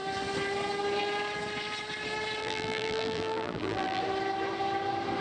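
Matra 670's 3-litre V12 racing engine at high revs, a high pitched note that climbs steadily as the car accelerates and then drops sharply a little under four seconds in at an upshift. The sound cuts off abruptly near the end.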